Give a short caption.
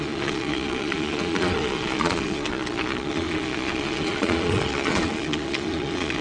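Samsung Xpress M2020W laser printer running through a print job, feeding pages out: a steady mechanical hum with sharp clicks at irregular intervals.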